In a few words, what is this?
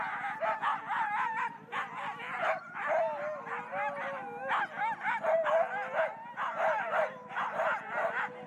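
dogs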